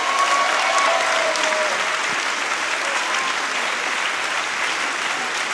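Audience applauding steadily, a dense clapping that runs on without a break.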